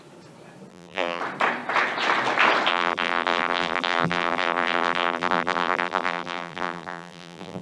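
Audience applauding, starting suddenly about a second in, lasting about six seconds, then thinning out to a few last claps.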